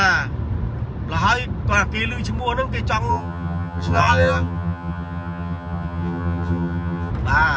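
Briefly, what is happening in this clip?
A man speaks in short phrases over the steady low rumble of a car's cabin.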